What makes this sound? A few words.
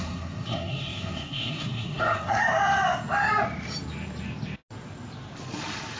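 rooster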